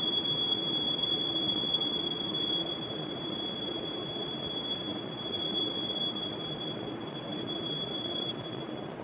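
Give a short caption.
Fire alarm control panel's built-in buzzer sounding one steady high-pitched tone, signalling a trouble condition after the loop initialization.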